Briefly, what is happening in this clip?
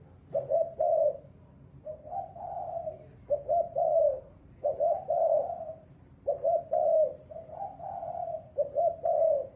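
Spotted dove cooing.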